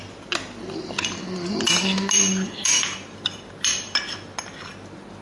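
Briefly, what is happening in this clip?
A metal utensil clinking against a glass bowl: a string of irregular, sharp clinks, each with a short ring.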